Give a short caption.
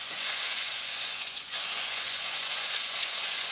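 Beef steak searing in hot oil in a frying pan.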